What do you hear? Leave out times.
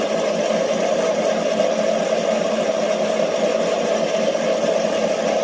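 Benchtop metal lathe running, a steady motor and spindle whine with several fixed tones, with the chuck spinning.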